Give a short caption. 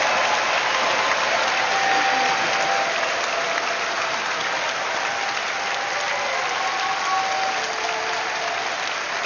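Large audience applauding, with scattered cheers and whoops.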